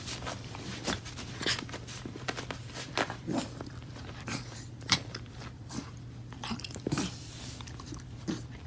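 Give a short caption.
Small dog squirming and rolling on its back on carpet against a fabric quilt: irregular scuffs, crunchy rustles and clicks, over a steady low hum.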